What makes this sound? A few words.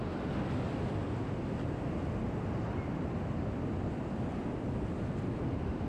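whitewater rapid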